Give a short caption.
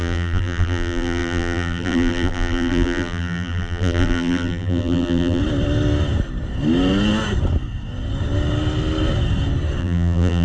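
Dirt bike engine under hard throttle.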